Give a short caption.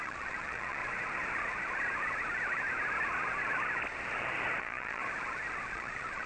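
Shortwave digital-mode data signal received on an Icom IC-R8600: a dense, fast-changing warble of MFSK tones over static hiss.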